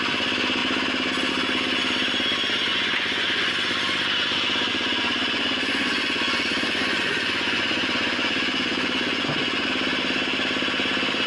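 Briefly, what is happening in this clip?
Sawmill band saw running steadily while cutting lengthwise through a weathered wooden beam: a continuous mechanical drone with a steady low hum and a hissing rasp from the blade in the wood.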